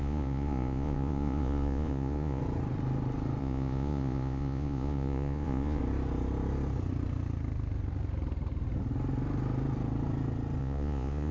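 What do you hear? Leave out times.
Single-cylinder Honda ATV engine running under way on a trail, the throttle varying.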